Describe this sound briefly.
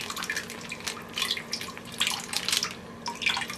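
Milk poured in a stream into a metal kadhai, splashing and trickling.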